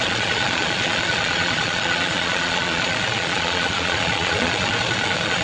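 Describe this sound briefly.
Vertical band sawmill running steadily as it saws mahogany: a machine hum with several held tones over the hiss of the blade.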